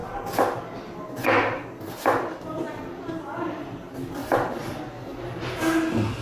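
Kitchen knife chopping a red onion on a plastic cutting board: about five separate, sharp knocks of the blade striking the board, irregularly spaced, the second the loudest.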